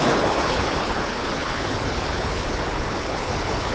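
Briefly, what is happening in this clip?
Rough sea rushing and washing along a fishing boat's hull.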